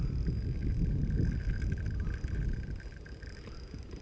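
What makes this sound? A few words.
wind noise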